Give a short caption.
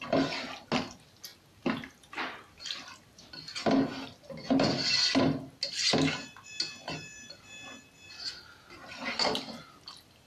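Slotted spatula stirring thick, creamy pasta sauce in a nonstick pan: irregular wet squelches and scrapes against the pan as a slice of cheese is worked into the sauce.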